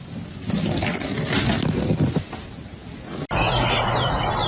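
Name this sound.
cat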